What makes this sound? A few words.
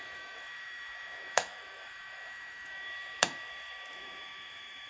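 IPL hair remover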